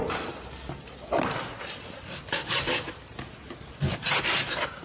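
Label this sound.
food preparation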